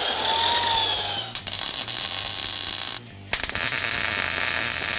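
MIG welder crackling as it tack-welds a 2.5-inch exhaust turndown into place, in two bursts with a short break a little past halfway.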